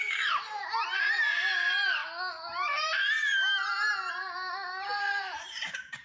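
A toddler crying loudly in long, wavering wails, which stop near the end.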